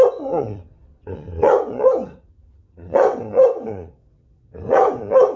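Siberian husky vocalizing loudly: four pitched two-part calls, each about a second long and ending in a falling glide, spaced about a second and a half apart.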